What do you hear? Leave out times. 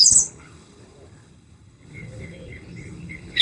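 Male tledekan gunung (hill blue flycatcher) singing.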